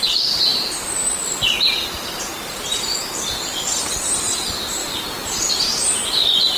Birds in the valley
Birds singing in the valley of Aiguebrun.